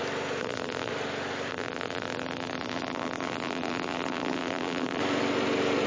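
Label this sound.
lawn mower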